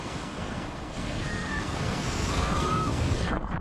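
Surf breaking and washing through the shallows, with water splashing close by, and a few faint high drawn-out tones over it. Near the end the sound suddenly goes muffled.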